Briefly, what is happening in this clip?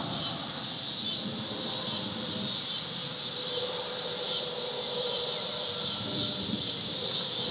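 A steady, high-pitched insect chorus drones with a fast shimmering pulse, typical of summer cicadas.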